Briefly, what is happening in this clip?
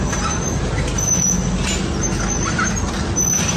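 Ambient sound of a residential lane while moving through it: a low steady hum underneath, with scattered short high-pitched chirps and a few brief knocks.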